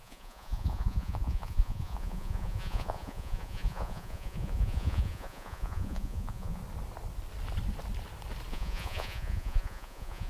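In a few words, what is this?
wind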